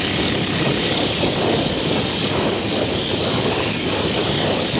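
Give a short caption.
Motorcycle running steadily on the move, a loud continuous rumble with no pauses.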